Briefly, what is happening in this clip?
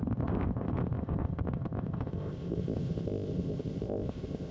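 Gusty storm wind buffeting the microphone hard, with breaking surf underneath.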